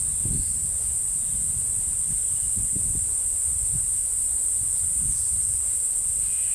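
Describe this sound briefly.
Steady high-pitched insect chorus from the surrounding rainforest, with a faint, uneven low rumble underneath.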